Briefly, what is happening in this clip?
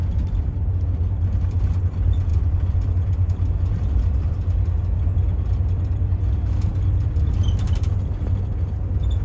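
Steady low rumble of a moving coach heard from inside the cabin, with engine and road noise running evenly.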